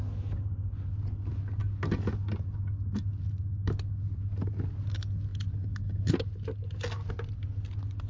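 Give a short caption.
Clicks, knocks and rattles of a plastic electrical enclosure and hand tools being handled.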